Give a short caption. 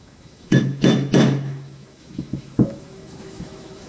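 Small hammer tapping a pin into an Ithaca 4E's steel receiver.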